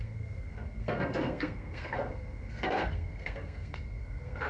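Several clattering knocks and scrapes of a long-handled tool working over coals and hard ground, the loudest about three seconds in.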